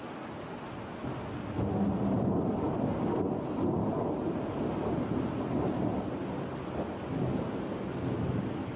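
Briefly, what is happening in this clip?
Thunderstorm.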